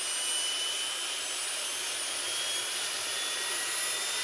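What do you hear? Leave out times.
A Cessna Citation business jet's turbofan engine, heard from outside just after starting.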